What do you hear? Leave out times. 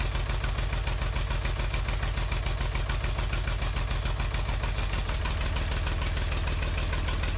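Old Massey Ferguson backhoe's engine running steadily at an even idle, shortly after a cold start.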